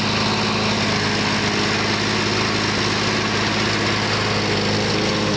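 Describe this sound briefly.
Walk-behind lawn mower's engine running steadily while it is pushed across a lawn. Its level rises and falls gently as the mower moves about.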